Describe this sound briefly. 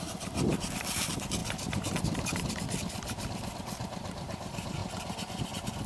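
Paper instant-noodle cups being cut open with a kitchen knife and handled. The cardboard and a plastic bag give a steady run of small clicks, taps and crinkles, with a few louder knocks.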